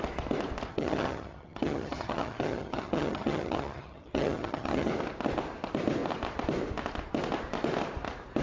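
Aerial fireworks going off in rapid succession: a dense, unbroken run of bangs and crackles as the shells burst overhead.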